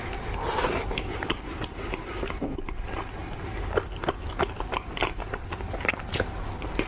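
Close-up chewing of a chocolate biscuit, with irregular wet smacks and sharp mouth clicks over a low steady hum.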